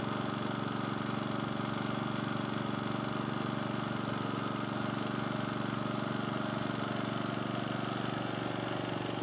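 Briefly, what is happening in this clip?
A small engine running steadily at a constant speed.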